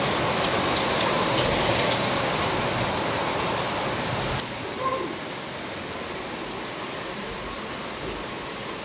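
Heavy rain falling steadily outside an open window, a dense hiss. About four seconds in it drops to a fainter hiss as it is heard from further inside the house.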